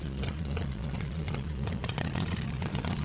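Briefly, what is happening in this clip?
Mini bike engine running steadily and loudly.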